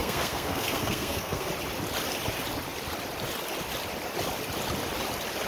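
River rapids rushing and splashing, with wind buffeting the microphone in irregular gusts.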